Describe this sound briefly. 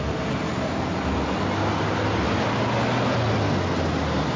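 Large motorcycle engines running, a loud, steady engine noise with a low drone underneath.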